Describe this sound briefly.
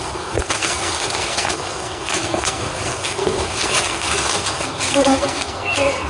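An insect, most likely a honeybee, buzzing past near the bait hive, over scattered sharp clicks and knocks.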